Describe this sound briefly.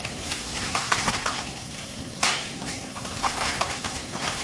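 Snack-factory machinery running with a faint steady hum, while hard, light pieces clatter and click irregularly.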